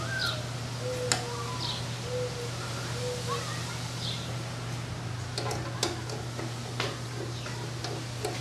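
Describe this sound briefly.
Small clicks and taps of jumper wires being fitted to the terminal screws on the back of a LiftMaster garage door opener.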